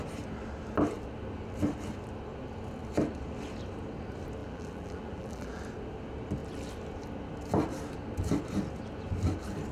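A large kitchen knife chopping pork on a wooden cutting board: separate knocks of the blade hitting the board. There are about eight of them, a few widely spaced at first, then a quicker run of chops near the end.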